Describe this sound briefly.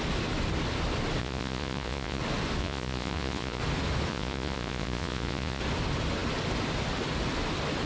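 Steady rush of a shallow river flowing over rocks, with a low, uneven rumble underneath.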